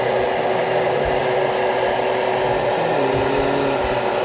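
Steady whirring hum of an electric fan-driven appliance, with an even low tone under it. There is a faint short tick about three and a half seconds in.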